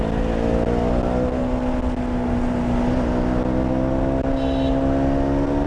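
KTM Duke 200's single-cylinder engine pulling steadily in gear, its revs climbing slowly and evenly as the bike gathers speed, over a low rumble of wind and road noise. A brief high beep sounds about four and a half seconds in.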